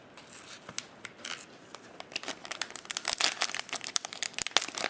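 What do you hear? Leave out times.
Plastic trading-card pack wrapper being torn open and crinkled in the hands.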